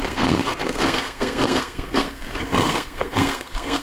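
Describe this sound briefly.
Close-up biting and chewing of a block of refrozen ice: a continuous run of sharp crunches and cracks as the ice breaks between the teeth.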